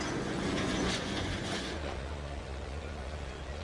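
Diesel engines of demolition machinery running, with crashing masonry and debris in the first couple of seconds. After a cut, a low steady engine rumble.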